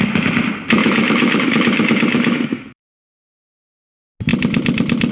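Two different machine guns exchanging fire: a short burst from one, then a longer burst of about two seconds from the other. After a pause of about a second and a half, a further quick string of loud machine-gun shots starts near the end.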